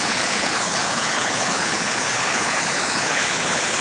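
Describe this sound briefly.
Water pouring over a concrete dam spillway and low rock ledges: a steady, unbroken rush of falling water. The creek is running high after recent rains.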